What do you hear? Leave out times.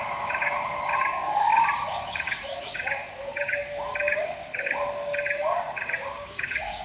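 Bornean rainforest insect chorus.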